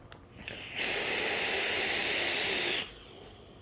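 A long draw on a Kanger Dripbox's dripping atomizer (RDA) as the coil fires: a steady hiss of air through the atomizer for about two seconds, which stops abruptly.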